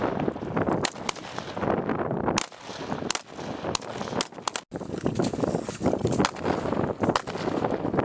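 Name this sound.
rifle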